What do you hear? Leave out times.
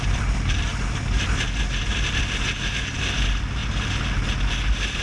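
Motorcycle engine running steadily at cruising speed, with heavy wind rush on the handlebar-mounted camera's microphone.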